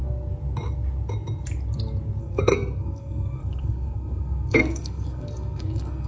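Liquid poured from a glass mug into a ceramic mixing bowl, with small clinks and scrapes of glass and crockery being handled. Two sharp clinks, the loudest sounds, come about two and a half and four and a half seconds in.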